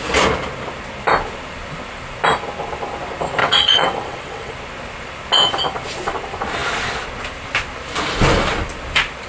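Glass soft-drink bottles clinking and knocking against each other as they are shifted and set in place in their cases: a series of separate sharp clinks, two of them with a brief ringing tone, and a short shuffling noise near the end.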